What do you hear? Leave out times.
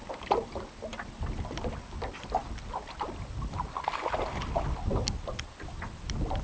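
Wind buffeting the camera microphone on an aluminium fishing boat, a steady low rumble, with scattered small knocks and clicks throughout.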